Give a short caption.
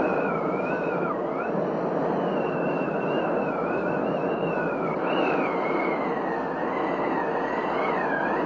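Heavy rain pouring steadily during a thunderstorm, with a thin high whistle that wavers up and down in pitch over it.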